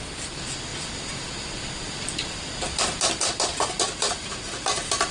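Brass trumpet being handled, then from about three seconds in a quick run of sharp metallic clicks, about four a second, as its freshly oiled piston valves are pressed up and down to test them.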